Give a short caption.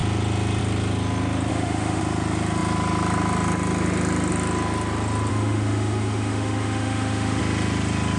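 Engine of a silent-type 10 kVA three-phase generator set (1100F engine) running steadily on test with a strong low hum.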